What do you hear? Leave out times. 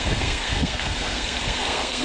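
Wind buffeting the microphone and a YT Capra mountain bike rolling fast down a dirt singletrack.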